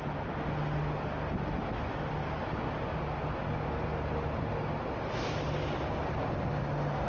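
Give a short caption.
A vehicle engine running at idle with a steady low hum.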